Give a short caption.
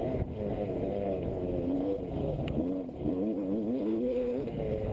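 Dirt bike engine heard close up from on board, revving up and dropping back again and again as the rider accelerates and shifts, over a heavy low rumble.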